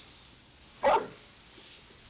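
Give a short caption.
Boxer dog barking.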